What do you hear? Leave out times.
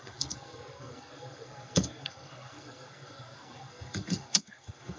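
Computer keyboard typing.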